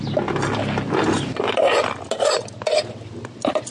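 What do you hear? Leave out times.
Serving spoon scraping and knocking against a metal pot as cooked rice is scooped out and dropped onto a large metal tray.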